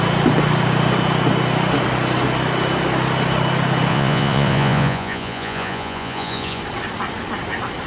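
A motor engine hums steadily under a thin, high, steady tone, then cuts off abruptly about five seconds in. Quieter outdoor sound follows, with faint splashes from a duck bathing in water.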